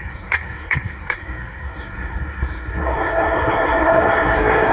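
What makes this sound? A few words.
train horn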